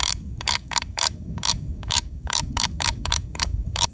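A stick rubbed across the teeth of a cow jawbone, played as a rasp-like rattle: a quick, uneven run of dry clicks, about five a second, as the stick catches on tooth after tooth.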